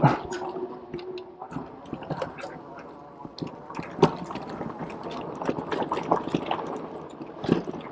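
HAOQI Cheetah full-suspension electric mountain bike ridden over rough trail and logs: a steady run of clicks, knocks and rattles from tyres, chain and frame, with a brief steady whine about half a second in.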